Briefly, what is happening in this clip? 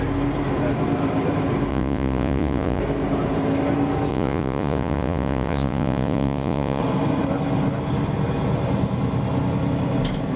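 Interior running noise of a moving city transit vehicle: a steady drive hum with road noise, its pitch rising and falling gently a few times.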